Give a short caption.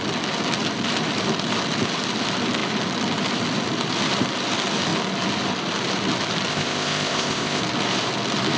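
Heavy typhoon rain on a moving car, heard from inside the cabin: a dense, steady hiss of rain on the roof and windscreen and tyres on the wet road, with the engine running underneath.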